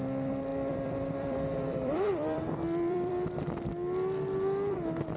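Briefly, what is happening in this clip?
Superbike engine running at steady cruising revs.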